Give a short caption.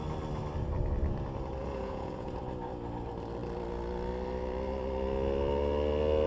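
Jawa 555 moped's 50 cc two-stroke single-cylinder engine under way. Its pitch climbs as it accelerates and drops sharply at each upshift, easing off and pulling again several times.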